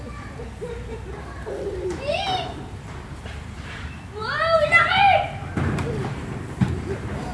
child, playing, park, run, creaming, parent, tal
Captation ; Zoom h4n
France métropolitaine, France, 22 November